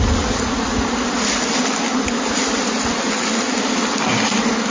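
Honeybees buzzing in a steady, continuous hum around a hive that has been opened to cut out its honeycomb.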